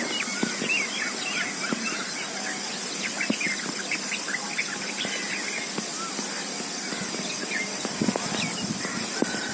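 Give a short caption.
Many small birds chirping and calling in the early morning, short overlapping notes and a few higher calls, over a faint steady background hiss. A few sharp clicks stand out.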